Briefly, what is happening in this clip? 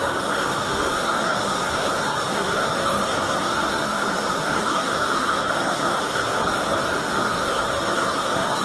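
Homemade oil-fired forge burner running flat out, a steady roar of air and flame blasting from its nozzle.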